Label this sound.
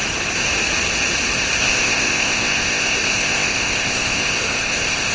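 waterfall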